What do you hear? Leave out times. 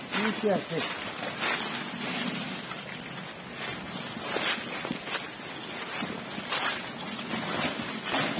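Footsteps through dry leaf litter and undergrowth: irregular crunches and snaps of leaves and twigs, with vegetation rustling as it is brushed aside.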